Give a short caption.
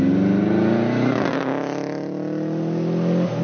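Rally Subaru Impreza WRX STI's turbocharged flat-four engine accelerating hard toward the listener.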